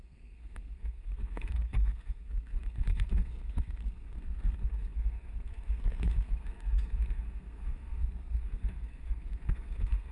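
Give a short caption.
Mountain bike descending a rough dirt singletrack, with wind buffeting the microphone and the rattle and knocks of the bike over bumps.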